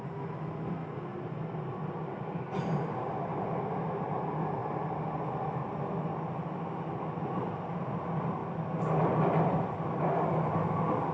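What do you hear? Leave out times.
Jakarta MRT train running between stations, heard from inside the carriage: a steady rumble of wheels and running gear with a humming motor tone.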